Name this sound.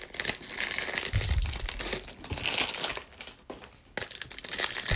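card pack wrapper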